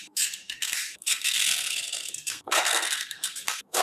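A knife blade scraping and scratching across the plastic layer of a smartphone's camera module. Several short scratches and taps are followed by two longer scrapes in the middle.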